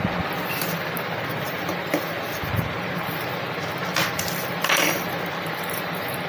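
Small clicks and taps of a metal screwdriver and the pieces of a taken-apart dry cell being handled on a paper-covered table, the sharpest two about three and a half and four and a half seconds in, over a steady low hum.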